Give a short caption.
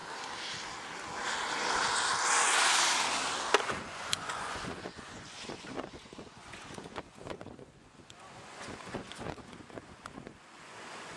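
Gusty wind blowing over the camcorder microphone.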